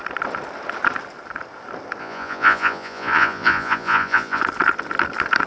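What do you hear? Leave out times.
Mountain bike riding over rough forest singletrack.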